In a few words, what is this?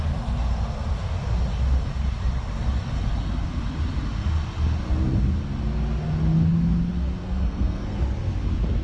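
jet airliner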